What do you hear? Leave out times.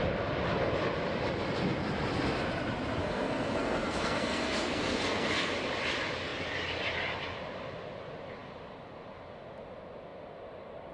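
Airbus A350-1000's twin Rolls-Royce Trent XWB turbofans at approach power as the airliner passes low overhead on landing approach.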